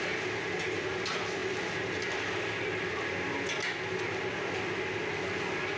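Hot oil sizzling steadily in a large kadhai as a batch of puris (pani puri shells) fries, with a few clinks and scrapes of a metal slotted ladle against the pan. The sound stops suddenly near the end.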